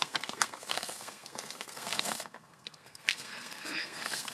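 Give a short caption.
Loose, dry peat being filled and crumbled by hand into a plastic plant pot: an irregular crackling and rustling.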